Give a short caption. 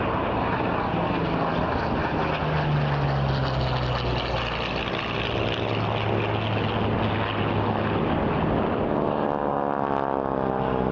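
Single-engine propeller aircraft droning as they fly display passes.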